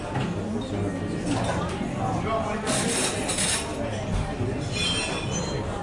Traveling through Paris, we made a stop into a quiet bar. Calm sounds of tourists ans the barman making some coffee.